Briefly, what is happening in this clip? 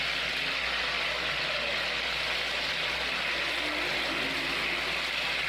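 Chicken pieces frying in hot oil in an aluminium frying pan: a steady, even sizzle.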